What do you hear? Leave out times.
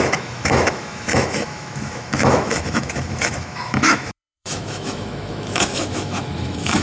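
Kitchen knife chopping ginger, garlic and spring onions on a white cutting board.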